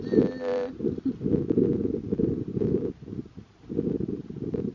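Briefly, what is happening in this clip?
Wind buffeting the camera microphone in gusts, a deep rumbling noise.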